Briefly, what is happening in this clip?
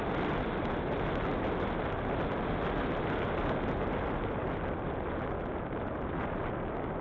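Wind noise buffeting the microphone of a bicycle-mounted camera while riding, loud and steady.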